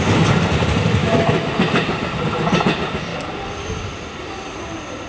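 A train running close by, its wheels clacking over rail joints several times, the noise fading away after about three seconds.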